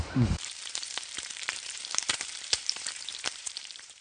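Bacon sizzling on a hot flat-top griddle: a steady frying hiss with frequent sharp crackles and pops, starting about half a second in after a brief low sound.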